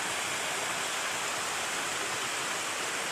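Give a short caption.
Steady rushing of a waterfall of about 10 to 15 metres, with the mountain stream splashing over rocks at its foot.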